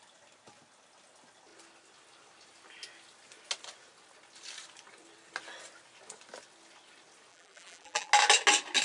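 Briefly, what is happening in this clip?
Scattered knocks and clinks of a metal cooking pot and firewood being handled on a stone hearth.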